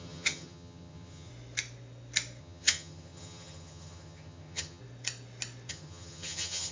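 Small scissors snipping beard hair: about eight sharp, separate snips at an uneven pace, with softer rustling near the end.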